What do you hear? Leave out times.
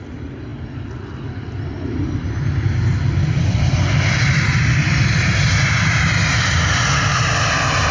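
Boeing 737-800's CFM56 jet engines on the landing rollout, spooled up in reverse thrust as the airliner passes on the runway.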